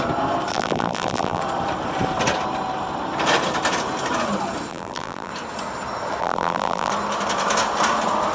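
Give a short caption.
JLG 1930ES electric scissor lift driving, its motor whine gliding up and down in pitch among clicks and knocks.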